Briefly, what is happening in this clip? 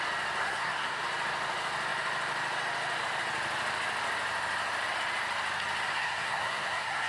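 A 2017 Harley-Davidson Street 750's V-twin engine.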